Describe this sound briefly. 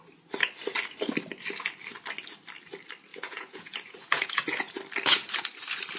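Wooden chopsticks clicking and tapping against plates and dishes while picking up raw fish and side dishes: a run of small, irregular clicks with a few sharper taps.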